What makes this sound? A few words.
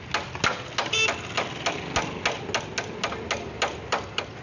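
pliers tapping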